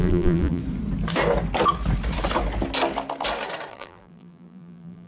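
Rapid rattling and clattering over a heavy low rumble of wind on the microphone, from a camera riding on a moving bicycle; it drops suddenly to a quieter steady hum about three and a half seconds in.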